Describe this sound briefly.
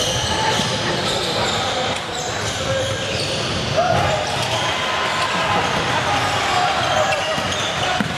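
Basketball game in a large gymnasium: a basketball bouncing on the hardwood court amid players' and spectators' voices, echoing through the hall.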